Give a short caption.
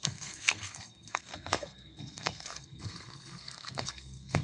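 Metal spoon and masher scraping and knocking against a steel pot while mashing cooked rice for kanji, in irregular clicks and scrapes.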